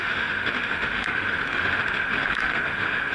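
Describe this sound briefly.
Riding a bicycle along a rough asphalt cycle path, heard through a bike-mounted action camera: a steady rushing noise of wind and tyres, broken by sharp clicks and rattles as the bike and camera jolt over bumps and cracks.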